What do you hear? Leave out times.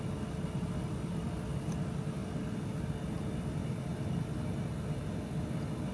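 Steady low mechanical rumble of running machinery, like an engine idling.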